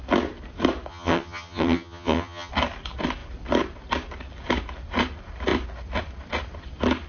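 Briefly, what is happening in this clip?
Hard ice cubes being bitten and chewed, crunching between the teeth close to the microphone.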